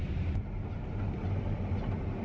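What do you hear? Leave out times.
CLAAS combine harvester running while harvesting corn, heard from inside the cab: a steady, loud, low drone of the engine and harvesting machinery.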